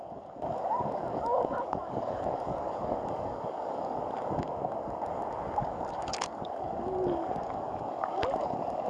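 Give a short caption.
Ocean waves washing and churning around a camera at the water's surface, a steady rushing of water with scattered small splashes.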